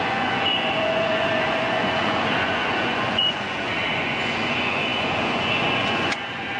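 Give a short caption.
Ticket vending machine touchscreen giving three short high beeps as its buttons are pressed, over a steady loud mechanical rumble with shifting tones.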